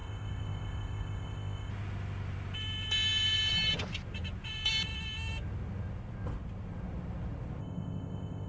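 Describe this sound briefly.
Single-engine Piper Arrow heard from inside the cockpit, its engine running steadily on final approach.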